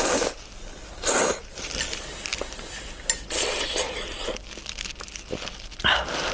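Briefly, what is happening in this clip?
Close-miked eating of spicy red-sauced noodles.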